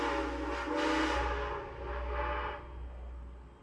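Steam locomotive's whistle blowing a long blast of several tones sounding together, ending about three seconds in, over the steady rumble of the moving coach.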